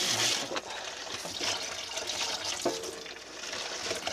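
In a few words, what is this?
water tap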